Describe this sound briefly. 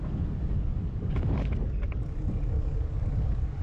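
Wind buffeting the microphone during a bicycle ride along a road, with road traffic going by; a few louder swells come as motor vehicles pass.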